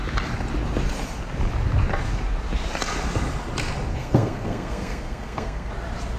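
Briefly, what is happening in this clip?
Hockey play: skates scraping and a handful of scattered sharp clacks from sticks and puck, over a steady low rumble.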